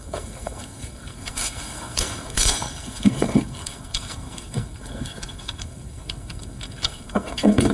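A few sharp metallic clicks and taps, the loudest two about two and two and a half seconds in, from a wrench working loose the oil drain plug on a Mercedes M156 V8's oil pan, over a quiet background.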